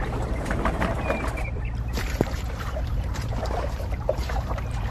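Wet concrete sloshing and sliding out of a miniature metal wheelbarrow as it is tipped onto a popsicle-stick deck, with a few faint clicks over a steady low hum.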